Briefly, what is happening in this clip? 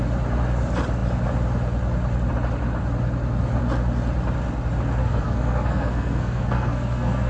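A Leopard 40 catamaran's inboard diesel engine running steadily under way, with wind and rushing water over it.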